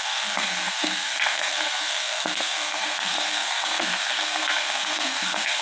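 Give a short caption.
Potato and cornstarch pieces deep-frying in hot oil in a pan.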